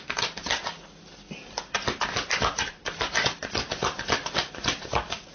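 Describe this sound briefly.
Tarot cards being shuffled by hand: a long run of rapid, crisp card flicks, with a few short pauses.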